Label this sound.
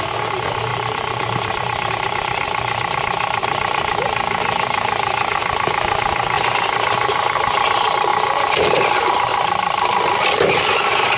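RC truck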